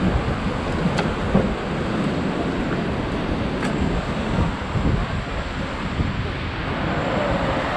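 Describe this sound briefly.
Wind rushing over the microphone of a camera on a moving bicycle, with road traffic passing alongside.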